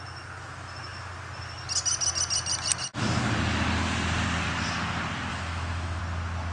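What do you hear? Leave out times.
American kestrels calling: several rapid strings of high, sharply repeated notes.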